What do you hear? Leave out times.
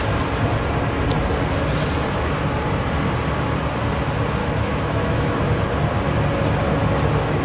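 Cabin sound of a TVZ 71-931 Vityaz-M low-floor tram running along the line: a steady low rumble of wheels on rail and running gear. A thin, high, steady whine comes and goes over it, and there are a few light clicks.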